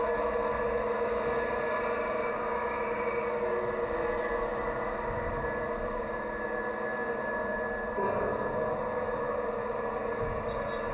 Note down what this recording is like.
tram pole at Trokantero station, (Sony PCM D50, DIY stereo contact mics)